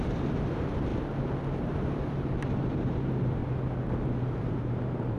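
Motorcycle engine running at a steady cruising speed, a constant low hum under wind and road noise on the microphone, with one faint click partway through.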